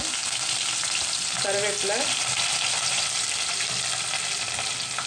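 Sliced onions sizzling in hot oil over tempered mustard seeds and urad dal while they are stirred: a steady frying hiss with fine crackles. This is the tempering stage of a sambar.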